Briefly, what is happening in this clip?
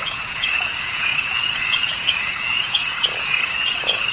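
A steady chorus of small calling animals.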